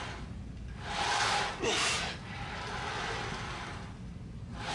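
A man breathing hard while straining through leg press reps: a long forceful exhale about a second in, a shorter breath just after, and another exhale near the end.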